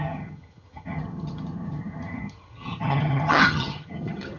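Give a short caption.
Small dogs, Yorkshire Terriers, play-growling in repeated rough bouts while tussling over a toy.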